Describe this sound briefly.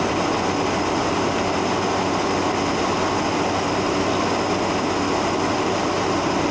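Boeing 747-400 taxiing, heard from inside the passenger cabin: the steady noise of the jet engines at taxi power mixed with cabin air, with faint steady whine tones.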